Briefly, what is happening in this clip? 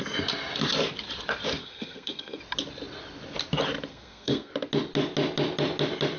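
Hammer tapping an old screwdriver wedged into the soldered seam of a metal module cover to break the solder joint.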